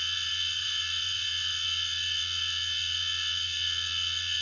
Sound effects > Objects / House appliances
hd-spining
A broken hard disk spinning.
noise, machine, electric-motor